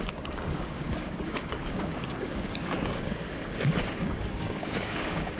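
Sea water washing against a rocky shore, with wind buffeting the microphone. Small handling clicks run throughout, and one louder knock comes about three and a half seconds in.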